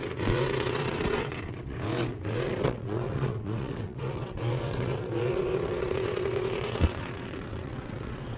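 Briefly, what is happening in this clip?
Chevrolet Silverado pickup doing burnout donuts: the engine is held at high revs in repeated pulls that rise and fall, over the hiss of the rear tyres spinning on the asphalt.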